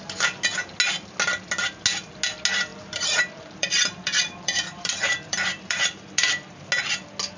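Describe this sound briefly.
A slotted metal spoon stirring half-cooked whole masoor lentils into frying tomato masala in a metal pan.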